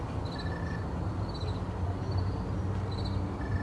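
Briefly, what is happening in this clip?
Insects chirping in short, repeated high calls over a low, steady rumble.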